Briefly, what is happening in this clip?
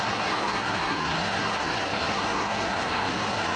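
Caterpillar diesel engine of a GMC Topkick service truck running steadily while it powers the truck's hydraulic crane as the boom is raised.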